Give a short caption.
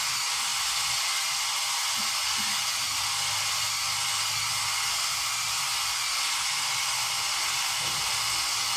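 A steady hiss, like a fan or the recorder's own noise, with a faint low hum underneath that shifts in pitch now and then.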